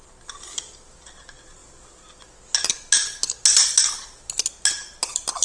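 A spoon scraping and clinking against a small glass bowl as batter is scraped out into a mini waffle maker. After a quiet start, the second half brings a quick run of sharp clicks and scrapes.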